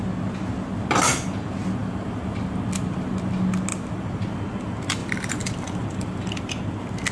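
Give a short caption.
A hen's egg being tapped and cracked on the rim of a glass bowl: two sharp taps.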